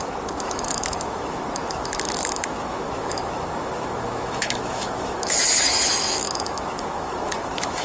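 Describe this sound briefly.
Fishing reel and drag at work while a hooked salmon is fought.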